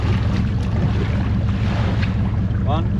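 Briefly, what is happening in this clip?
Steady low mechanical hum of an idling tow-vehicle engine.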